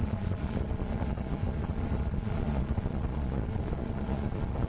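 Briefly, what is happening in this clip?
Quadcopter drone's electric motors and propellers running, a steady buzzing hum whose pitch wavers slightly as the craft flies.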